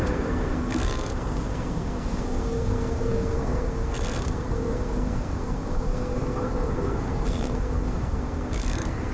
Berlin, Plänterwald, Spree - moving, various sounds
moving around. various sounds around this spot: the power plant, a squeeking tree, pedestrians and joggers, the rusty big wheel of the abandoned spreepark funfair.
(tech note: SD702 DPA4060 binaural)